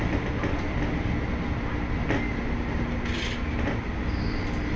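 Electric commuter train running along the line, heard from inside behind the driver's cab: a steady rumble of wheels on rail with a faint even hum. A couple of sharp clicks come about two and three seconds in.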